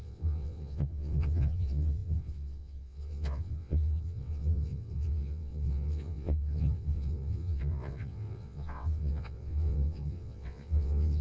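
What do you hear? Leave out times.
Muffled water sound recorded by a camera held underwater: an uneven low rumble of moving water, with scattered short sharp clicks and crackles.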